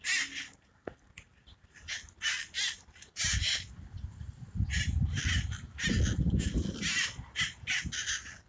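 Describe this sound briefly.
A flock of wild parakeets screeching from the treetops, in short harsh calls.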